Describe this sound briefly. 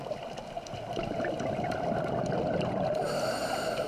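Scuba diver breathing through a regulator underwater.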